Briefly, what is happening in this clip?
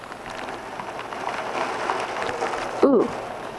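Heavy rain falling steadily.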